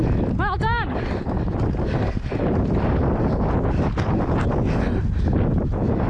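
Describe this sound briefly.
Heavy wind rushing on the camera microphone as a horse gallops cross-country and jumps a fence.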